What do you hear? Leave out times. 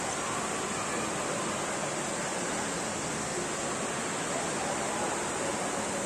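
Indoor fountain water falling and splashing in a steady, unbroken rush.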